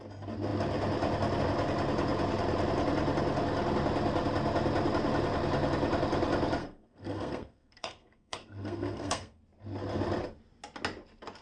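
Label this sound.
sewing machine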